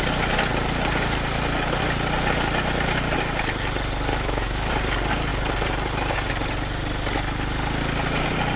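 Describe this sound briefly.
Motorcycle engine running steadily.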